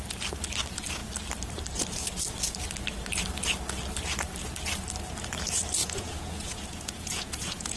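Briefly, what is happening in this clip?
Prairie dog biting and chewing a piece of Korean melon (chamoe), a steady run of small wet, crunchy clicks picked up very close by a lapel microphone clipped to its fur.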